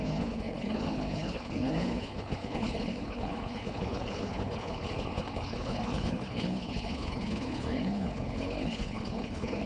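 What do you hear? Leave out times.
Dirt bike engine under load as the bike is ridden up a wooded trail, heard from the rider's helmet camera, the revs rising and falling with the throttle.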